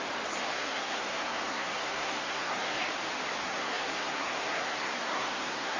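Steady rush of a rocky river flowing over boulders and shallow riffles.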